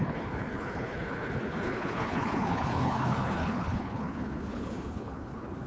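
A vehicle passing on a road: a broad rush of tyre and engine noise that swells to its loudest about two and a half seconds in, then fades away.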